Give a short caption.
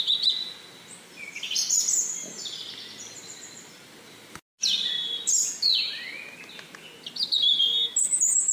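Songbirds singing: bouts of quick, high chirps and trills, several overlapping, separated by short pauses.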